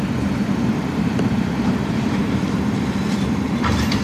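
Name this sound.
garbage truck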